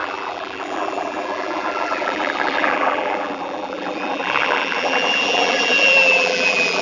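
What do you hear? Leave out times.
Electric ducted fan of a model F-16 jet whining in flight.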